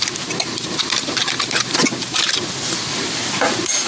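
Irregular light clicks and taps of a metal fork against an opened sardine tin and a ceramic plate as sardines are lifted out of the tin onto the plate.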